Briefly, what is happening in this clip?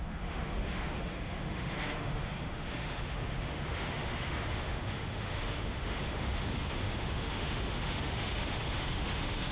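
Four-engine military jet transport plane flying low overhead.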